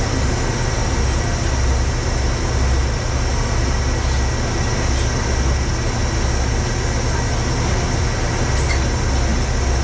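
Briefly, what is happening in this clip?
Diesel railcar running, heard from inside the car: a steady low engine throb that pulses unevenly, under a constant hiss of running noise.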